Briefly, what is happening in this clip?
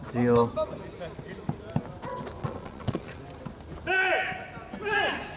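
Small-sided football being played on artificial turf: a ball kicked now and then, heard as sharp knocks.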